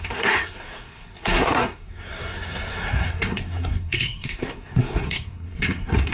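Small screws dropped into a metal parts dish, clinking with short metallic rings, among knocks of hardware and tools handled on a wooden workbench; the loudest knock comes about one and a half seconds in.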